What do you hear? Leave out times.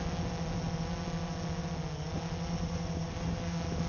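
Blade 350QX quadcopter's four brushless motors and propellers whirring in flight, heard up close from the GoPro mounted on the airframe. It is a steady, loud hum whose pitch wavers slightly up and down as the throttle changes.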